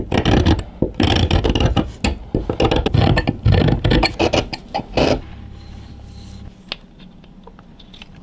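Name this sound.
belt grinder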